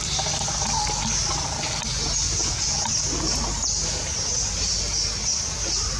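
Forest ambience: a steady, gently pulsing high insect drone over a low rumble, broken by a few sharp clicks and faint short squeaks near the start.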